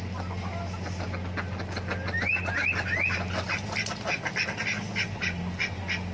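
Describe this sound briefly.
Domestic ducks calling in short quick groups of three or four falling calls, several times over.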